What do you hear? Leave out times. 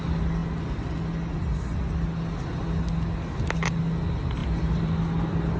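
Steady rumble and hiss of engine and air noise inside a private jet's cabin, with a low hum that comes and goes.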